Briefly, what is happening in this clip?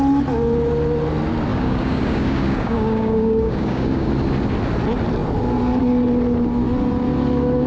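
Kawasaki Ninja H2's supercharged inline-four engine, heard from the rider's seat while riding, its pitch rising and falling several times as the throttle opens and closes, over a steady rush of wind noise.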